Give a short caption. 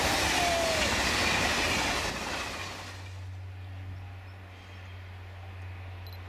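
Double-deck TGV high-speed trains passing at speed.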